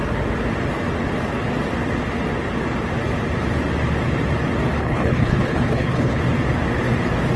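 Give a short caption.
Seydelmann K604 vacuum bowl cutter raising its hydraulic cover: a steady mechanical hum.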